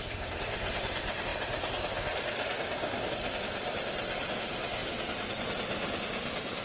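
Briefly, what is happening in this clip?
Robert Dollar #3, a 2-6-2 steam tank locomotive, and its passenger coach running past on the track.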